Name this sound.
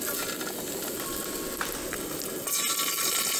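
frying food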